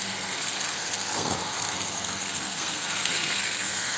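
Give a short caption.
Battery-powered toy train running round a circular plastic track: its small electric motor whirs and its wheels rattle on the track.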